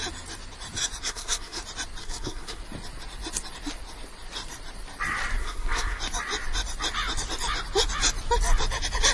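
Heavy panting breaths over a fast, rhythmic high patter, with a low rumble building from about halfway in and a few short rising whistle-like sounds near the end.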